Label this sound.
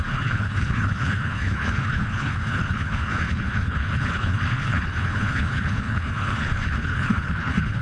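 snowmobile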